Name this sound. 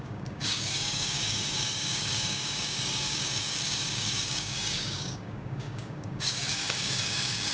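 electric screwdriver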